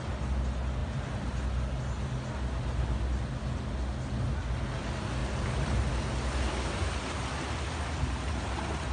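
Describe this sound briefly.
Speedboat engine running steadily under way, a low drone.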